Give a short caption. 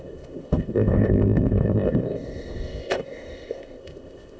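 Scuba diver breathing through a regulator underwater. Each breath is a short hiss on the inhale.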